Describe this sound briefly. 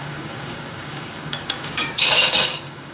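Metal spoon scraping and clinking against a pan of frying sev as the strands are stirred in the hot oil.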